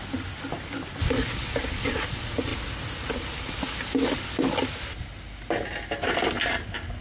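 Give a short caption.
Food sizzling in a large metal pot as it is stirred with a metal ladle, with repeated sharp clinks of the ladle against the pot.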